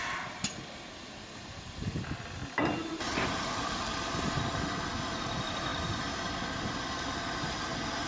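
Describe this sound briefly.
GWR 2800 class 2-8-0 steam locomotive No. 2857 moving slowly.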